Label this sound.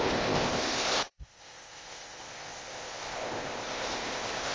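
surf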